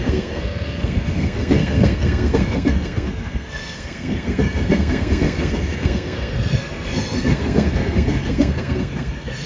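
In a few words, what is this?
train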